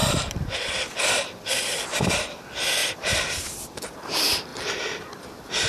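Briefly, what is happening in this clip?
A person breathing hard in short, rapid noisy breaths and gasps while straining to haul in a rope whose magnet is stuck fast underwater.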